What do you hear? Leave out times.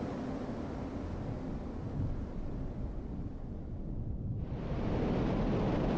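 Rushing surf and wind in a steady noisy wash that swells and fades.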